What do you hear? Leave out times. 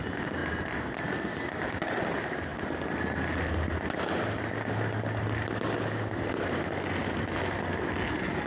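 Dense, continuous crackling and popping of many firecrackers and fireworks going off across a city, with sharper bangs scattered throughout.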